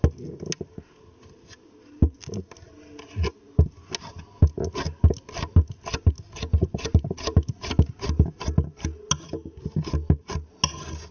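Small metal palette knife tapping, pressing and smearing soft modelling clay on a hard surface: irregular sharp taps with soft thuds, about two to three a second, and a brief scrape near the end.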